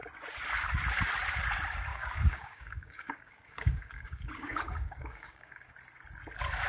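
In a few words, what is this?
pouring water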